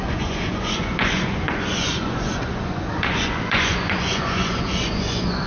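Chalk drawing on a chalkboard: faint scratchy strokes broken by several sharp taps as the chalk meets the board.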